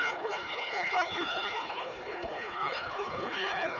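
A large crowd of people shouting and yelling over one another, many voices at once, with long high-pitched yells about half a second to two seconds in.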